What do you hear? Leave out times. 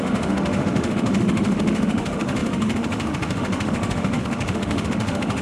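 7.5-inch gauge miniature train running along the track.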